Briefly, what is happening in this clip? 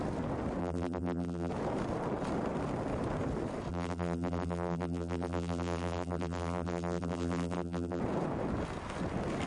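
Steady, loud wind rush over the microphone of a camera riding on a moving bicycle, with low road and tyre rumble under it.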